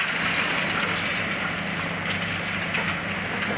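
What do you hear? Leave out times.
Diesel engines of high-reach demolition excavators running steadily under a continuous hiss, with scattered cracking and crunching of concrete and masonry as the building is broken apart.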